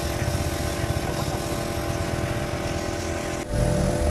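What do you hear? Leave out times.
Compressed-air paint spraying: a gravity-feed spray gun hissing as it sprays paint, over the steady hum of the compressor motor running.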